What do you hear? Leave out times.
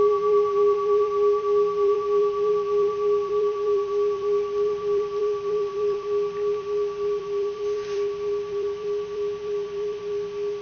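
A singing bowl ringing on after being played: one deep steady hum with fainter higher overtones, wavering in a slow regular beat as it slowly dies away.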